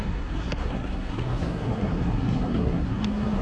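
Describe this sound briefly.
Wind rushing over the microphone and road noise while riding a bicycle along a street.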